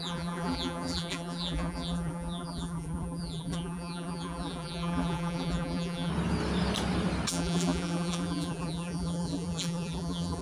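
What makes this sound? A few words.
bird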